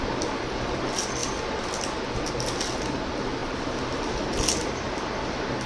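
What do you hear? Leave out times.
A Lamaze Freddie the Firefly soft toy being handled and mouthed by a baby: a few faint, scattered clicks and crinkles over a steady hiss and low hum.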